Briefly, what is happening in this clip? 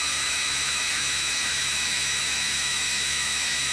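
DeWalt DCF887 cordless impact driver hammering continuously under load as it drives a 10-inch lag bolt into solid wood, with a steady high whine over the rapid impacting.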